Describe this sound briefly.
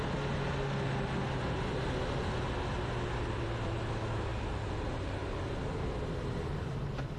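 Honda CB1000R's inline-four engine under way with wind rush.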